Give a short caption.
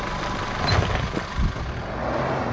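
Force Gurkha's diesel engine pulling at low speed up a steep rocky trail, with tyres crunching over loose stones and scattered small stone clicks; it grows louder as the vehicle climbs closer.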